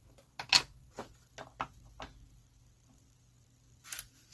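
Light clicks and taps of plastic Distress Oxide ink pad cases being handled, set down and opened on a craft mat, about six in the first two and a half seconds, then a short rustle near the end.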